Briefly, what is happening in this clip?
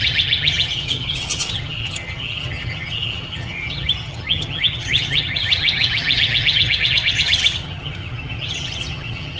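Backyard songbirds singing.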